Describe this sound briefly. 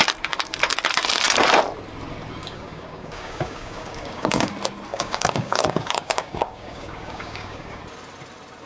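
Car tyre rolling over and crushing plastic toys and small objects: repeated cracking, crunching and snapping of breaking plastic.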